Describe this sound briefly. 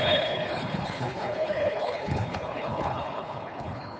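A basketball bouncing repeatedly on a hardwood gym floor during play, mixed with players' shouts echoing in a large hall.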